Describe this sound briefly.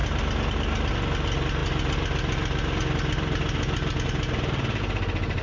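Briggs & Stratton 12 hp Intek OHV single-cylinder snowblower engine firing up and running fast and steady with a rapid even beat. It now runs under its own power because the rocker arm is reattached, so the valves open and compression is restored.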